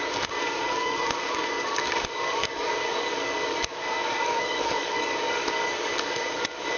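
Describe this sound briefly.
A steady fan-like whir with a faint whine in it, and scattered light clicks and taps of small parts being handled on a workbench.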